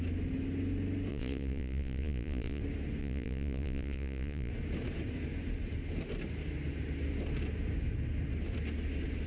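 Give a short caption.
A car driving on a wet road, heard from inside the cabin: a steady low rumble of engine and tyres, with faint scattered ticks over it.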